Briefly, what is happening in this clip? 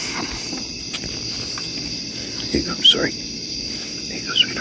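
Steady high chorus of night insects.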